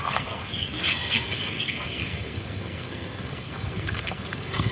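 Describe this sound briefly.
Shallow muddy pond water sloshing and trickling as a bamboo cage trap is worked into it and hands move through the water.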